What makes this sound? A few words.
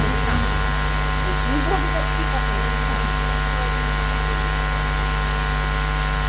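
electrical hum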